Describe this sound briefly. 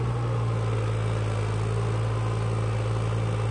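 Tractor engine idling steadily, a low hum that holds the same speed throughout.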